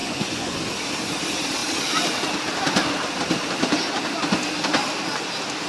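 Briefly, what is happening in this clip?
Ride-on miniature railway train running along its track: a steady rumble of wheels on rail.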